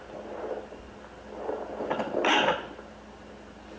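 A woman's short, breathy laugh, peaking about two and a half seconds in, over a faint steady low hum.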